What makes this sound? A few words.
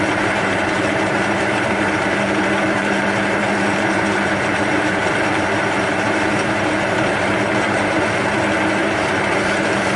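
metal lathe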